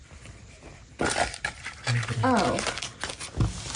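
Metal Poke Ball tin springing open with one sharp click about a second in, followed by rustling and light knocks as its contents are handled.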